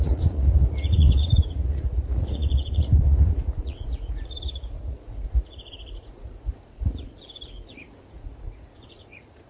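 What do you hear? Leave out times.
Small songbirds calling at a feeder: many short buzzy notes and thin high chirps throughout.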